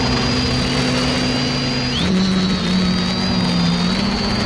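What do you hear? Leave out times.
Quadcopter's electric motors and propellers, heard close from the onboard camera: a steady buzzing hum with a high whine, rising and falling in pitch as the throttle changes.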